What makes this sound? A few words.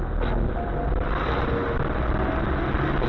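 car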